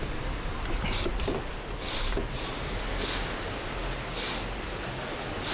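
Slow footsteps crunching in dry sand, about one a second, over a steady low rumble.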